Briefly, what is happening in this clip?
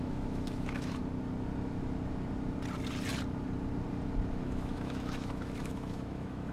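Hand trowel scraping and spreading wet sand-clay plaster over a compressed earth brick wall in irregular strokes, over a steady hum.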